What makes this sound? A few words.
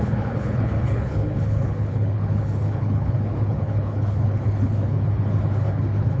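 tram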